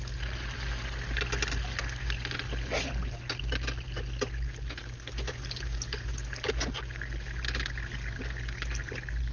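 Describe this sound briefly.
Samosas deep-frying in hot oil in a small pan, the oil sizzling with a steady fine crackle.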